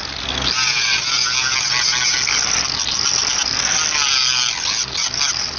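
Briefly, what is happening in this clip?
Angle grinder grinding on steel rail in several long runs, its motor whine wavering as it bites.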